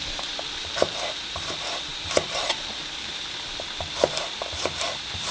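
A chef's knife chopping green beans on a wooden cutting board, sharp irregular knocks a few per second, over a steady sizzle of tomatoes and onion roasting in a skillet.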